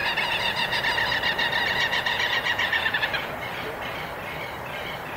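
A bird giving a rapid rattling call of many quick notes for about four seconds, then fainter for a couple of seconds more.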